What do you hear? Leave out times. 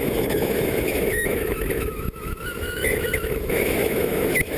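Wind buffeting the microphone of a skier's body-worn camera on a fast downhill run, with the skis scraping over packed snow. The rush rises and falls with the turns.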